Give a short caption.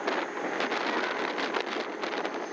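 Commuter train running along the track, heard from inside a coach at an open window: a steady rush of wheel and wind noise.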